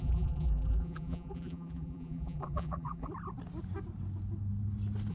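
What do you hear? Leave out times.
Backyard chickens clucking in short soft bursts as they scratch in loose dirt, with a few sharp taps of scratching and pecking.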